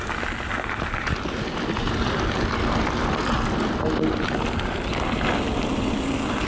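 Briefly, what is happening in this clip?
Mountain bike riding over a dirt and gravel trail: knobby tyres rolling and crunching, with wind rumbling on the microphone.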